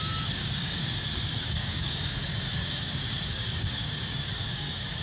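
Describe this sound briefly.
Steady outdoor background hiss.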